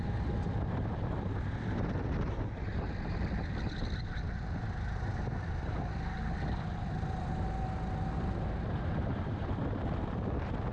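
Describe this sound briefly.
Rental kart engines heard onboard at racing speed, loud and steady, the engine note climbing and falling as the throttle opens and closes through the corners.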